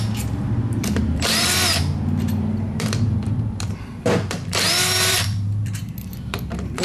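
Cordless impact driver with a socket backing out the bolts of a rotary vane aerator's end plate, run in short bursts of about half a second, each whirring up in pitch and winding down. A sharp click comes just before the third burst.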